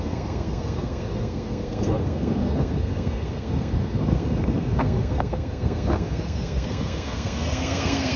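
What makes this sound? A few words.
vehicle engine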